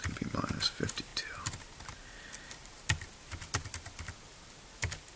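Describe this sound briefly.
Typing on a computer keyboard: irregular runs of key clicks throughout, with brief murmurs of a voice a couple of times.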